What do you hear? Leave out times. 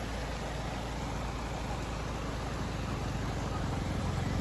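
A road vehicle drives past.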